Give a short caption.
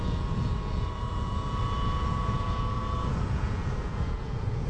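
An 11,000 W electric motorcycle's motor whines steadily under load while climbing a hill at speed, with heavy wind rumble on the microphone.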